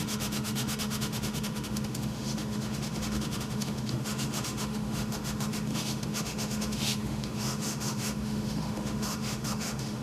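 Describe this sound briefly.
Crayon rubbing on paper in rapid back-and-forth strokes as an area is coloured in, over a faint steady low hum.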